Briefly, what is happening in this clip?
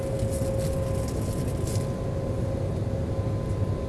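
Jet airliner's engines at low power as it taxis and turns on the runway, a steady low rumble heard inside the cabin.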